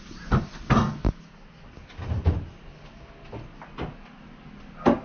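Light handling knocks and clicks from fishing rods and spinning reels being touched and shifted in a wooden wall rack. There are about six irregular knocks, one of the sharpest near the end.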